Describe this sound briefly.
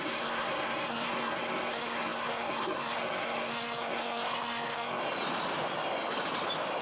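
Intermodal freight train cars rolling past close by: a steady, continuous noise of steel wheels running on the rails.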